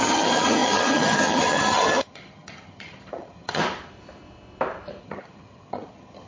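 Electric paper shredder motor starting with a short rising whine and grinding through paper for about two and a half seconds, then cutting off abruptly. A few light knocks follow.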